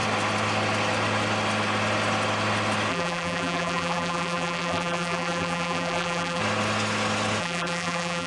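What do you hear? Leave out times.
John Deere 8100 tractor's six-cylinder diesel engine running steadily at working speed while mowing hay, heard from inside the cab: an even drone with a strong low hum that does not change.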